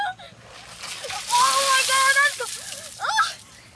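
A tub of ice water dumped over a person, landing in a splashing rush about one and a half seconds in that lasts about a second. A held high cry from the soaked person runs over the splash, and a short rising yelp follows.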